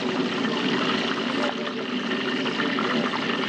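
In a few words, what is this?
deep frying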